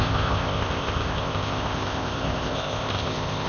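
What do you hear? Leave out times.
Dense slow traffic close around: the engines of jeepneys, motorcycle tricycles, vans and trucks idling and creeping, heard as a steady low rumble with road noise.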